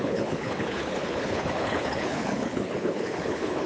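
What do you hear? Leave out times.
Covered hopper cars of a freight train rolling past close by: a steady rumble of steel wheels on rail with a repeating clickety-clack of wheels over the rail.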